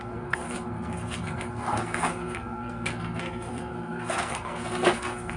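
Paper rustling and crinkling in short bursts as a sheet is handled, over a steady background hum.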